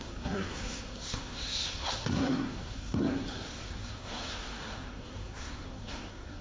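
Two thumps under a second apart, with rustling and shuffling just before them, as a person shifts and turns over on a foam roller on the floor.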